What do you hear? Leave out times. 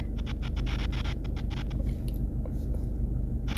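Stylus tip tapping and scratching rapidly on a phone's glass screen in short, quick strokes while filling in a small area.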